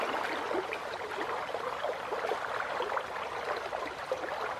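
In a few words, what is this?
river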